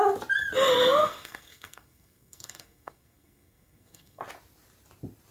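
A woman's voice trailing off over about the first second and a half, then near quiet broken by a few faint, short rustles of a paper picture book being handled.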